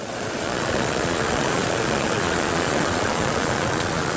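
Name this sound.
stream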